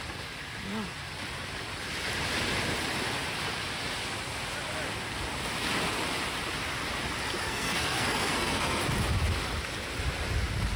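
Small waves breaking and washing up on a sandy, pebbly shore, a new surge every few seconds. Wind buffets the microphone, more strongly in the second half.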